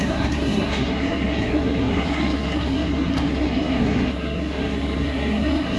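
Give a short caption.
Hydraulic excavator's diesel engine running steadily under load, heard from inside its cab, while the boom and bucket lift a bogged D11 bulldozer. Several sharp knocks break in along the way.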